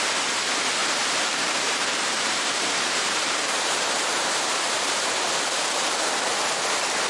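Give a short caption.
Creek water rushing steadily, an even, unbroken wash of sound.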